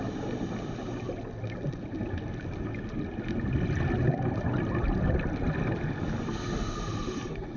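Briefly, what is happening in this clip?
Scuba diver breathing through a regulator underwater.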